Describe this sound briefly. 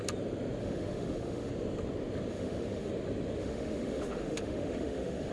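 Steady low rush of churning water below a dam spillway, with a few faint sharp clicks.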